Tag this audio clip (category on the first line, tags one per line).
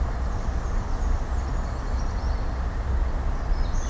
Soundscapes > Nature
nature
soundscape
natural-soundscape
phenological-recording
field-recording
alice-holt-forest
raspberry-pi
meadow